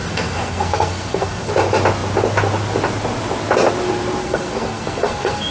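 Irregular small plastic clicks and taps as a truck's license plate light bulb and socket are handled and fitted into the housing, with the sharpest snap about four seconds in, over a faint low hum.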